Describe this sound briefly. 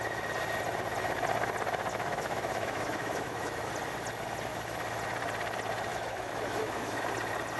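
Mil Mi-17 helicopter flying low, its main rotor and twin turboshaft engines running as a steady loud drone with a thin high whine held throughout.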